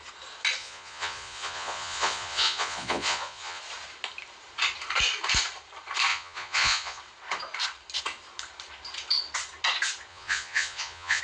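Close-up handling noise: a quick, irregular run of clicks, knocks and light metallic clinks as small hard objects are picked up and moved next to the phone's microphone.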